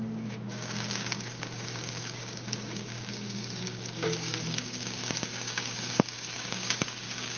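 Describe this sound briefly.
Sizzling on the hot surface of a nonstick electric skillet as the wet pan is wiped down between dosas.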